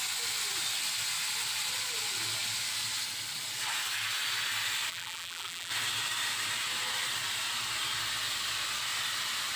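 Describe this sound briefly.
Marinated chicken pieces sizzling in hot sunflower oil in a kadai as they are laid in. A steady hiss.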